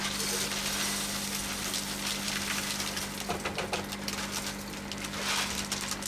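Alder wood chips rustling and clicking as they are handled for a fish smoker, with a steady low hum underneath.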